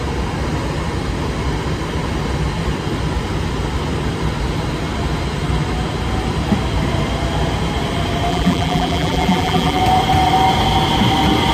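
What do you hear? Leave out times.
JR West 227 series electric train accelerating past on the adjacent track.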